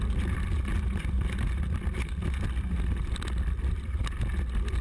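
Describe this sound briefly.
Mountain bike riding along a rough dirt trail, heard through a handlebar-mounted camera: a loud, steady low wind rumble on the microphone, with short clicks and rattles from the bike over the ground.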